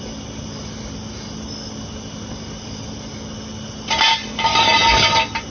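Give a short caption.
Crickets chirping steadily.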